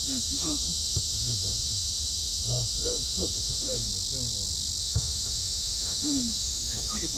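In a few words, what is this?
cicada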